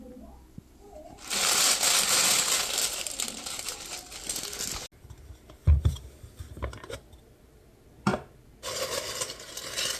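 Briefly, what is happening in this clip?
Dry bay leaves crinkling and crumpling as they are handled and torn, with several sharp knocks of the plastic chopper bowl and lid being set down.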